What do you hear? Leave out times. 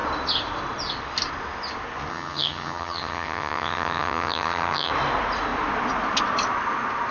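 Birds chirping repeatedly over a steady background hiss that swells and fades, with a few faint clicks.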